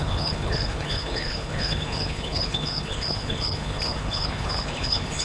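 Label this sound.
insect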